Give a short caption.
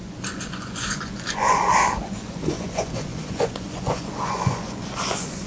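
Fabric rustling and crinkling in a few short bursts as layers of cloth are smoothed and pinned together, with small scattered clicks.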